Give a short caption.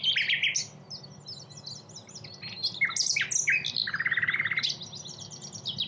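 Common nightingale (Luscinia megarhynchos megarhynchos) singing.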